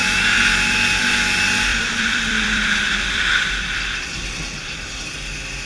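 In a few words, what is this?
snowmobile engine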